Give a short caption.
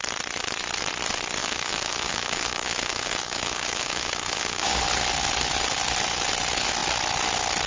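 Dense, steady hiss and crackle: the surface noise of a worn late-1920s sound-film track.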